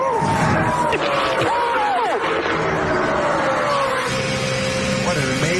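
Men whooping and yelling in celebration of a race win, their voices sweeping up and down in pitch. A steady engine drone runs underneath and comes to the fore in the second half.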